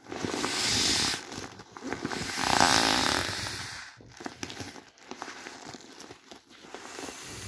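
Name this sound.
inflatable boat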